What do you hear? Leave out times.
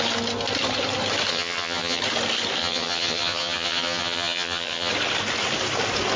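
A spinning frozen ice-cream roller drum running with a steady low hum.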